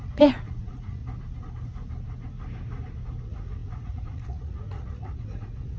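Black German shepherd panting steadily with its mouth open. A single short, loud vocal sound comes about half a second in.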